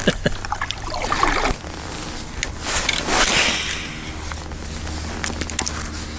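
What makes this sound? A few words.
fishing reel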